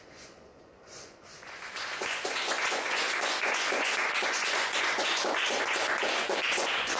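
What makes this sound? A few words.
applause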